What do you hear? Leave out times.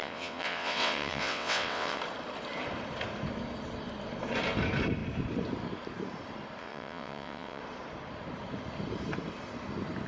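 A demolition excavator pulling down a concrete apartment block: a diesel engine runs steadily under the clatter and crash of breaking concrete and falling debris.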